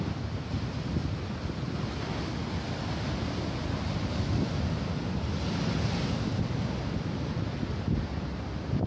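Heavy storm surf breaking and washing over a rocky shore, with wind buffeting the microphone; the hiss of a breaking wave swells about five and a half seconds in.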